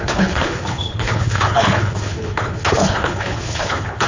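Celluloid-type table tennis ball clicking off rubber-faced paddles and bouncing on the table in a continuous practice rally, about three sharp hits a second, as one player loops backspin balls with topspin and the other blocks them back.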